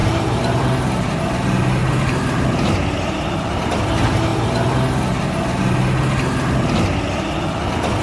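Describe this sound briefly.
Heavy vehicle engine running with a pulsing, uneven note.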